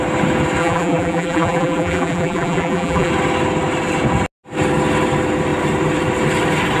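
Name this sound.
excavator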